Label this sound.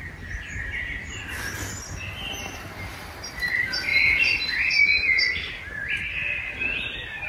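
bird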